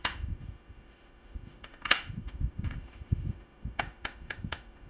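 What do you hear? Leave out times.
Sharp clicks and taps from hands handling a hard plastic high-heel-shaped toy case, over a low rumble of handling.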